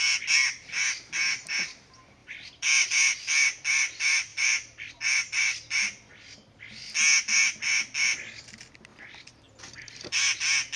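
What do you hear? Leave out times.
Rufous-chinned laughingthrush calling.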